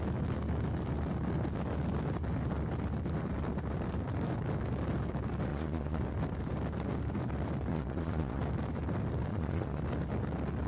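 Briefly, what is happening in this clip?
Steady rush of wind on the microphone of a handlebar-mounted camera on a Triumph Tiger 1050 at Autobahn speed, over the low, even drone of the bike's three-cylinder engine.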